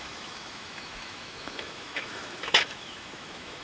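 Mountain bike being handled and propped on wooden log steps: a few light clicks and one sharp knock a little under three seconds in, over a steady outdoor background.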